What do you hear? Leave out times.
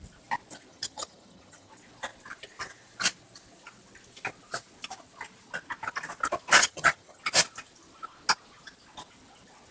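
A dog eating dry kibble from a plastic slow feed bowl.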